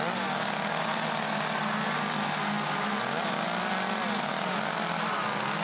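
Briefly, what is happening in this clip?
Several two-stroke carving chainsaws running at once, each revving up and down as it cuts into wood, their engine notes overlapping in a continuous drone.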